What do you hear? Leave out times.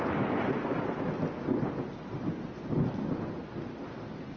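Thunder and rain in a tropical cyclone storm.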